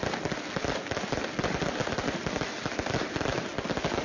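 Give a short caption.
Fireworks display: a dense, rapid barrage of overlapping bangs and crackles.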